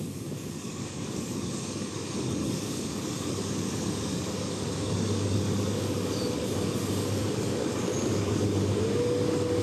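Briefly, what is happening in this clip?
VL80S electric locomotive hauling a freight train passes close by, its rumble and wheel noise growing steadily louder.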